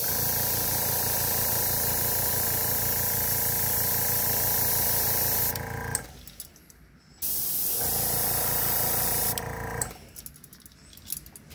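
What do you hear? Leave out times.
Gravity-feed airbrush spraying paint: a steady hiss of air with a low hum beneath it, in three passes.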